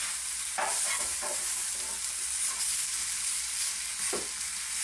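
Spice-coated fish steaks sizzling in a lightly oiled flat frying pan. A metal spatula scrapes and taps against the pan as the pieces are turned, most sharply about a second in and again near the end.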